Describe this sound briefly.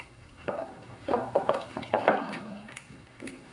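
Close-miked eating of creamy fettuccine alfredo: a fork clicking and scraping on a plate, with chewing and lip smacking. A few short hums that fall in pitch.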